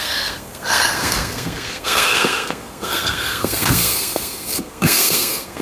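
A person breathing hard: about five loud, breathy breaths and sniffs, each lasting around a second. A short knock comes about three and a half seconds in.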